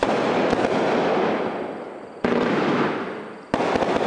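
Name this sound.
fireworks cake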